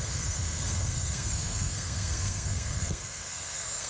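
Two jet dragsters' jet engines on afterburner as they launch, a loud low rumble that drops off about three seconds in as the cars pull away down the track.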